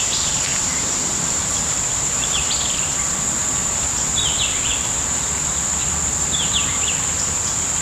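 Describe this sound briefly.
Insects droning with one steady high-pitched note.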